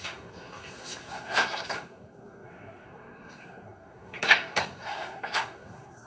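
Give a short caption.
Plastic water bottle being handled around a drink: a run of light clicks and crinkles, a quiet spell.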